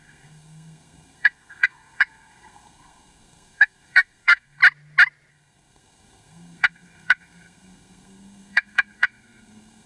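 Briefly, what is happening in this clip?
Turkey yelping.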